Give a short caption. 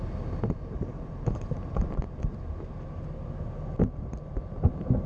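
An engine running steadily.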